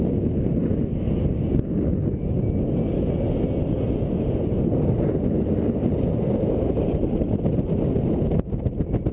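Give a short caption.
Wind rushing over the microphone of a paraglider's camera in flight.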